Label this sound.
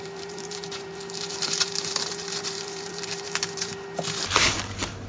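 plastic mailer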